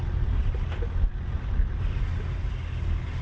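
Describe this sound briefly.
Ferguson TE20 tractor's four-cylinder engine running steadily as it pulls a disc cultivator through the soil, with a few sharp knocks over the steady hum.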